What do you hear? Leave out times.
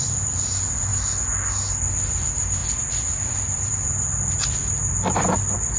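A steady high chirring of summer insects fills the garden.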